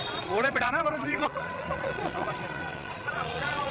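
Busy street crowd: voices talking and calling out over a steady background of traffic noise from motorcycles and other vehicles.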